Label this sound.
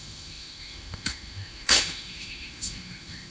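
chopping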